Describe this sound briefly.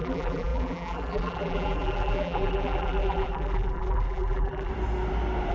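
Bangalore Namma Metro train running: a steady rumble with an electric motor whine that slowly falls in pitch.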